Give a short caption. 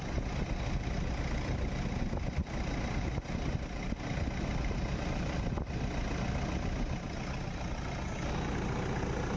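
Toyota Innova engine idling steadily with the bonnet open, while its newly replaced power steering pump is filled with fluid.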